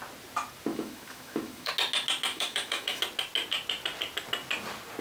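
A rapid, even run of sharp ratchet-like clicks, about eight a second, starting near two seconds in and lasting about three seconds, preceded by a few soft low knocks.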